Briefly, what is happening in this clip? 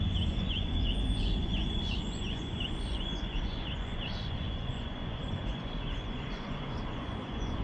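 Outdoor ambience.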